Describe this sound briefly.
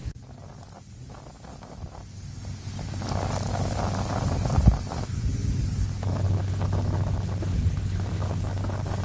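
Wood fire crackling under a lidded stainless steel pot of rice.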